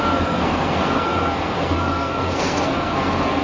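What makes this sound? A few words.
forklift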